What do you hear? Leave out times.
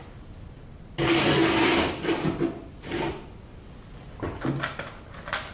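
Metal plastering knife scraping and pressing wet plaster around a plastic flush-mount electrical box, with rubbing and knocks as the box is handled, in several short bursts with pauses.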